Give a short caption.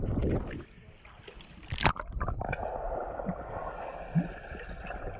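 Pool water heard from underwater: muffled rushing and bubbling.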